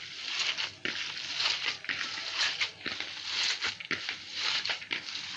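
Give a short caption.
A bare hand kneading and squeezing a wet minced-meat filling, with grated onion and parsley, in a plastic bowl.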